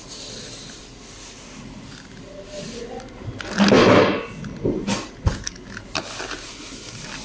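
Plastic 3x3 Rubik's cube being turned by hand: scattered clicks and clacks of its layers turning, with a louder half-second burst about three and a half seconds in.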